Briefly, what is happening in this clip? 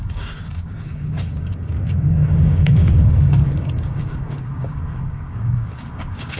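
A car battery being lowered into its plastic battery tray in the engine bay: scattered knocks and scrapes of hard plastic.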